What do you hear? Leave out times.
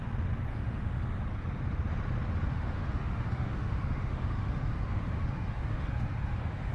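Royal Enfield Himalayan 450's single-cylinder engine running steadily at low speed, a low, even engine note heard from the rider's seat.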